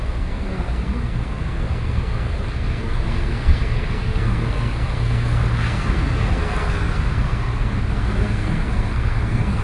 Traffic Sound, Dialogue among the elderly, Binaural recordings, Zoom H4n+ Soundman OKM II ( SoundMap2014016 -11)
Taitung County, Taiwan, 16 January, ~15:00